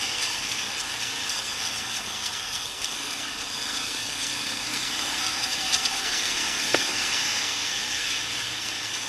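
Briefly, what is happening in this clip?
Wind rushing over the microphone of a camera on a moving quad bike: a steady hiss that covers most of the sound. A faint ATV engine runs beneath it, rising and falling in pitch.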